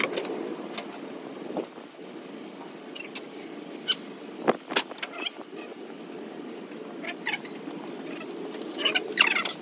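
Steady low outdoor background hum with scattered light clicks and taps. About nine seconds in, a cluster of louder knocks and rustling as a heat pump outdoor condensing unit is carried in close.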